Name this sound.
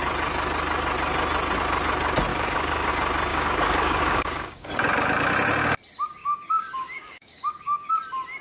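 engine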